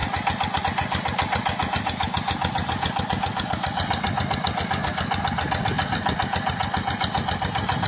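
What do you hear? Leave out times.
Diesel engine running steadily at a constant speed, belt-driving a vertical-shaft irrigation pump, with a fast, even chugging beat.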